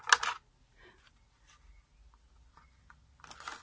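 A small paper gift box being handled and set down on a craft board: a short rustling scrape about a third of a second in, then faint light taps and a softer rustle near the end.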